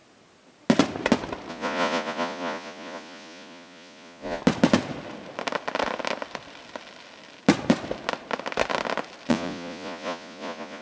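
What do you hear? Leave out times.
Aerial firework shells bursting in a series of sharp bangs.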